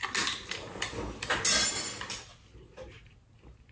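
Handling noise from a plastic trail camera turned over in the hands: a sharp plastic click about a third of a second in, a few lighter clicks, then a scraping rustle around the two-second mark.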